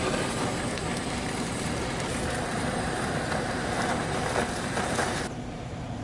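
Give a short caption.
Butane kitchen torch hissing steadily as it sears sushi.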